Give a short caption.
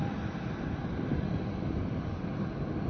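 City traffic at night as picked up by a smartphone's microphone: steady road noise of cars and buses moving past.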